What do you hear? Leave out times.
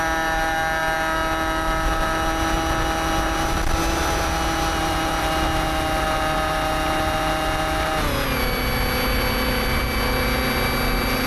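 Brushless electric motor (Tower Pro 2408-21) spinning a 7x6 propeller, heard from a camera on board the RC plane: a steady whine made of several tones.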